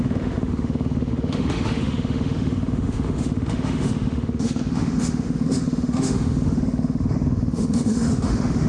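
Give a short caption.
Dirt bike engine running at low revs, with scattered light clatter.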